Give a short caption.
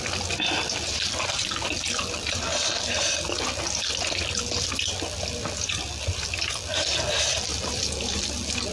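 Close-miked wet eating sounds: chewing and smacking on mouthfuls of rice with shahi paneer curry, mixed with squelching as fingers knead the rice into the gravy. A steady run of small wet clicks.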